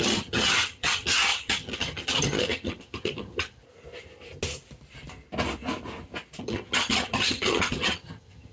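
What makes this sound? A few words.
painting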